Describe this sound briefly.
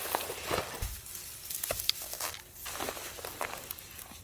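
Footsteps and rustling in grass and ferns as a backpack is taken off and a tripod is handled, with scattered small clicks from the gear.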